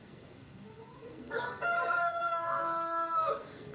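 A rooster crowing once, a pitched call of about two seconds that starts about one and a half seconds in.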